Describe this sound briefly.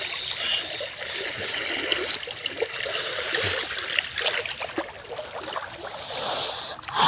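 Water splashing in a shallow muddy stream as a person wades and swims through it to catch fish by hand.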